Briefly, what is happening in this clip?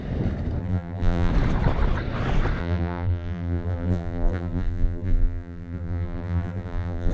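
Wind buffeting the microphone of a camera on a mountain bike riding downhill on a dirt forest trail, a steady low rumble of air and tyres on the ground. Scattered sharp knocks and rattles from the bike over bumps.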